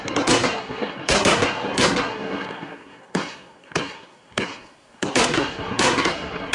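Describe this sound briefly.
RIAKEO 1.4G consumer firework (JLP2304) firing a long rapid series of shots, with sharp bangs following one another in quick succession.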